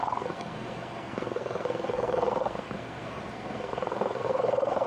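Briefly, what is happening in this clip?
Blue Point Tonkinese cat purring with a squeaky, high-pitched trilling purr.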